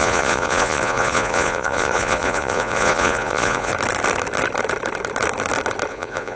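Electric bike rolling over bumpy grass, its frame and the handlebar camera mount rattling and knocking continuously under the rush of riding noise, easing off near the end.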